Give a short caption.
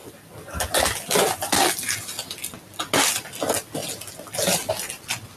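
A cardboard trading-card blaster box being handled and opened by hand: scattered taps, scrapes and rustles of cardboard.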